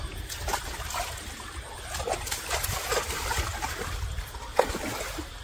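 Shallow, stony stream water splashing and trickling as a person wades barefoot and moves about in it, with small clicks of stones and one sharp knock about four and a half seconds in.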